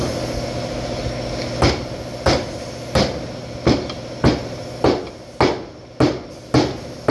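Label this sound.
hammer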